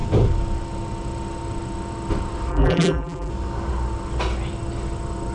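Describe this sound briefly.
A few separate knocks and clunks of someone handling things out of view.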